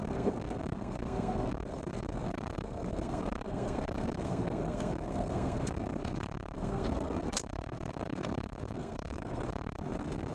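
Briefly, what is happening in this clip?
Car driving along a gravel road, heard from inside the cabin.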